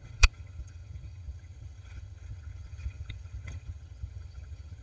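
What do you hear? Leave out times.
A mountain bike rolling fast down a dirt singletrack: steady wind rumble on the camera microphone over tyre noise, with scattered sharp clicks and rattles from the bike.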